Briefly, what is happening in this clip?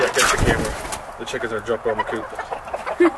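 Backyard chickens clucking.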